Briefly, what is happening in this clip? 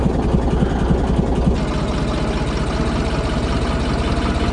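A vehicle engine running steadily at a low, even idle.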